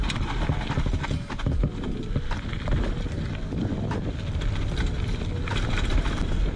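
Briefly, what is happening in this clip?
Mountain bike riding down a dry dirt trail: knobby tyres rumbling over dirt and stones, with the bike's chain and frame rattling in many small, quick knocks.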